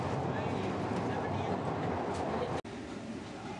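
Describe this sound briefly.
London Underground Victoria line train running, heard from inside the carriage: a loud, steady rumble and rattle of wheels and motors.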